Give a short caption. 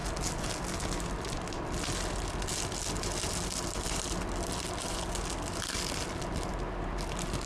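Plastic bubble wrap and a clear plastic bag crinkling and rustling as hands unwrap them.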